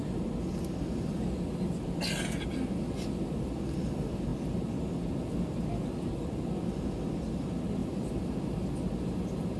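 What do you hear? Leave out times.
Steady low rumble inside the cabin of an Airbus A320 airliner as it taxis.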